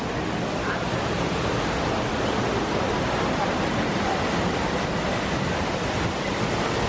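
Waterfall pouring and splashing down over rocks: a loud, steady rush of falling water.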